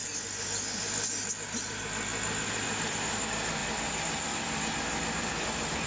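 Auto-rickshaw engines running steadily under way, a low hum with road and traffic noise, heard from inside an open-sided auto-rickshaw with others driving alongside.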